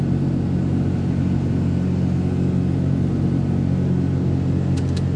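Van engine idling steadily, heard from inside the cab, with a couple of faint clicks about four and a half seconds in.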